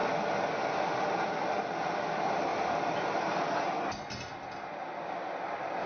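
Pressurized liquid-fuel camping stove burning, a steady, noisy rushing like a hair dryer. About three and a half seconds in, a few metal clinks as a steel wok is set on the burner, after which the noise is slightly lower.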